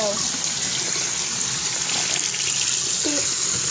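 Water running steadily from a sink tap as hands are washed, shut off at the end.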